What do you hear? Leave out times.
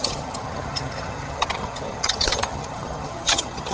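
Scattered small clicks and light taps of a motorcycle's plastic wiring connectors and cable being handled.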